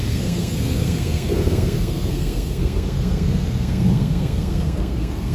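Automatic car wash water jets spraying onto the car's windshield and roof, heard from inside the cabin as a loud, steady rushing with a deep rumble beneath it.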